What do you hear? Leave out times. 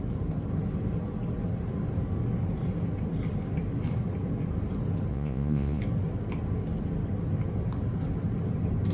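Electric deep fat fryer with its hot oil bubbling steadily as battered food fries, with a few faint clicks.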